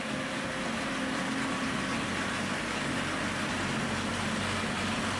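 HO-scale model Rio Grande diesel locomotives rolling along the track: a steady mechanical running noise with a low hum that grows gradually louder as they come past.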